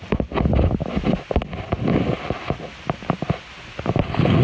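Close-up handling noise on a phone microphone: rubbing and low rumbling with many irregular knocks and clicks as the phone is moved about and set down, denser near the end.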